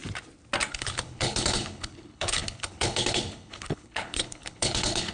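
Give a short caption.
Click-type torque wrench ratcheting in short bursts of sharp clicks as the wheel's lug nuts are tightened to 110 ft-lb, one nut after another in a crisscross pattern.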